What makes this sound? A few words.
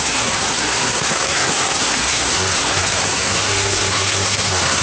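rain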